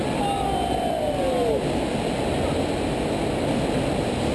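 Steady loud rush of water from a sheet-wave surf ride, its jets pumping a thin sheet of water up the padded slope. About half a second in, a single high tone glides downward over about a second.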